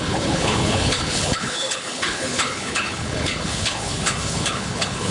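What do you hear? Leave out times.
Onions and tomatoes sizzling in oil on a large flat griddle (tawa), with a metal spatula scraping and tapping on the griddle surface in quick, irregular clicks.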